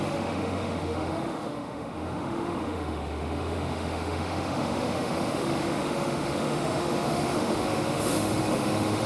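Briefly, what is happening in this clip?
Hino FM350TH tractor unit's diesel engine running steadily under load while hauling a semitrailer with an excavator crawler track, growing louder as the truck approaches and passes close by, with tyre and road noise.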